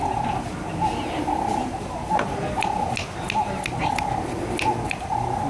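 About eight sharp clicks or snaps, clustered from about two and a half to five seconds in, the loudest near three and five seconds. Behind them a short call repeats steadily in the background.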